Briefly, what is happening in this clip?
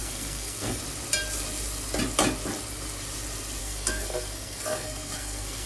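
Onion-tomato masala sizzling in hot oil in a pot while a spatula stirs it, with several short scrapes against the pot. This is the bhuna stage, the spices being fried through before water goes in.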